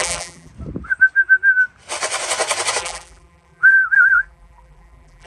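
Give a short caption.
A person whistling to call racing pigeons down to the loft.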